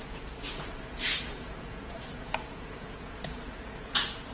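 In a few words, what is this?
computer mouse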